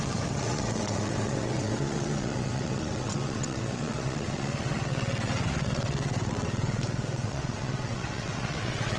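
Motor vehicle engine running, a steady low drone that swells louder twice, about halfway through and near the end.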